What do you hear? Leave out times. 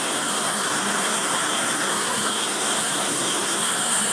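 Muddy floodwater rushing and splashing over rocks in a small runoff stream.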